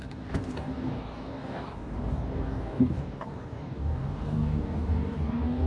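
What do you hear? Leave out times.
Car driving on wet roads, heard from inside: a steady low rumble of engine and tyres that eases off for a stretch.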